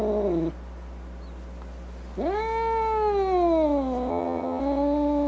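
A cat yowling in long drawn-out calls: one call ends about half a second in, and after a short pause another begins with a sharp rise in pitch, then slowly falls and holds steady.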